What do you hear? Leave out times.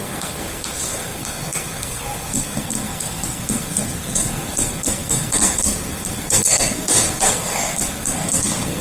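Laptop keyboard keys tapped by a small child: faint, irregular clicks.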